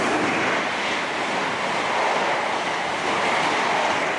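A train passing through a station: a steady rush of wheel-on-rail noise.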